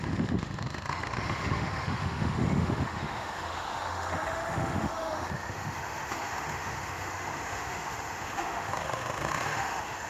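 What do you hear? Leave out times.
Diesel tractor engines running, a front-end loader tractor working soil and loading a trolley.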